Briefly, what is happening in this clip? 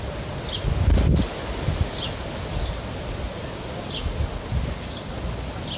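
Small birds chirping in a garden.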